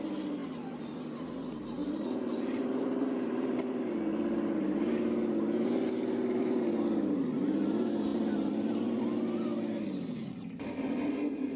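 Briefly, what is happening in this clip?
Electric drive motor and gears of a scale RC crawler truck whining, the pitch swooping down and back up again and again with the throttle.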